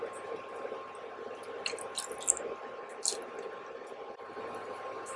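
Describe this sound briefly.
Abalone sauce and cooking oil sizzling in a hot grill pan.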